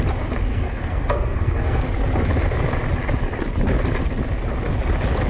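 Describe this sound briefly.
Mountain bike rolling down dry, rocky dirt singletrack: tyres crunching over dirt and rock with constant small clatters from the bike, under steady wind buffeting on the microphone.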